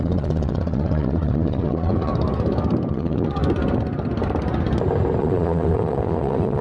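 Wind rumbling steadily on the microphone on the open deck of a river launch, over a low engine drone. About five seconds in, a steady mid-pitched hum joins.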